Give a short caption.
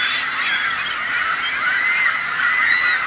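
A flock of gulls calling.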